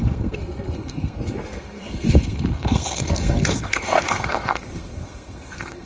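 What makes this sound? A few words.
spray bottle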